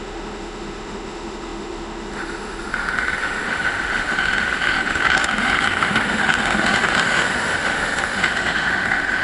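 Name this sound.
Stirling engine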